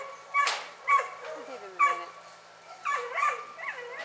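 A dog barking repeatedly in short, high yaps, several times over a few seconds.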